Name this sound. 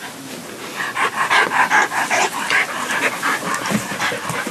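dog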